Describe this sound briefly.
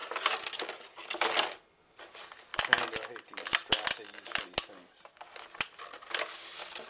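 Clear plastic blister packaging crinkling and crackling in irregular bursts, with many sharp clicks, as it is handled and the plastic straps holding the action figure inside are cut.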